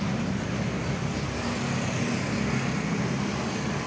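Steady background ambience: a low rumble under an even hiss, with no distinct events.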